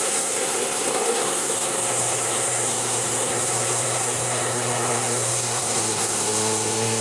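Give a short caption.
Wood-Mizer portable band sawmill running, its engine droning steadily under the dense hiss of the band blade sawing through a log.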